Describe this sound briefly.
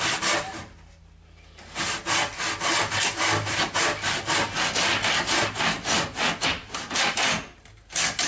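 Hand saw cutting through Huon Pine timber in quick, even back-and-forth strokes.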